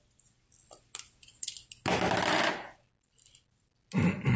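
Small hard Beyblade parts being handled: a few faint clicks, then about two seconds in a short clatter of hard plastic and metal pieces that dies away within a second, as the top is switched into its low mode.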